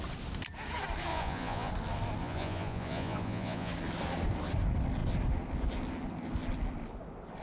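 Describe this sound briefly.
Wind rumbling on the microphone over low boat and water noise.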